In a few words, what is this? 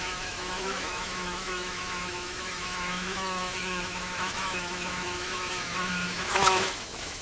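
insect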